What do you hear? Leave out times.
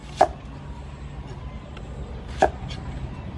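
Kitchen knife chopping an onion on a thick wooden cutting board.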